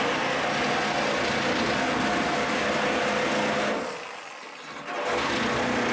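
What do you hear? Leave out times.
Corded reciprocating saw with a metal-cutting blade sawing through the steel tube bars of an IBC tote cage.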